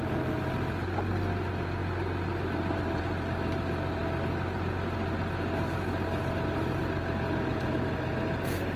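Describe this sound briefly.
John Deere 6600 forestry tractor running steadily while its hydraulic log crane works.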